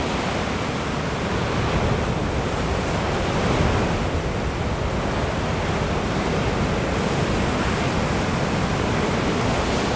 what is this
Soundscapes > Nature
Recording of 10 Beaufort wind waves, storm conditions with very high waves (29-41 feet), dense foam streaks, and reduced visibility at sea. 10 Beaufort winds are equivalent to 55-63 mph or 89-102 km/h. This is a field recording, on the island of Tinos, Greece. Recorder used: ZOOM H2essential in a special foam-protected housing to guard the equipment from the wind and the sea spray.